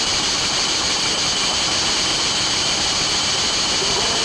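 Brass twin-cylinder model steam engine running on compressed air from a shop air hose, a loud steady hiss and rush of air exhausting from the cylinders.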